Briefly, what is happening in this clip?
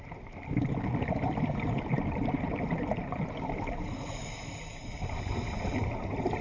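Scuba diver breathing through a regulator underwater: a hissing inhale through the demand valve.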